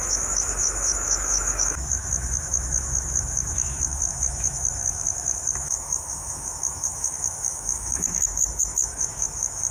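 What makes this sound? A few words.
crickets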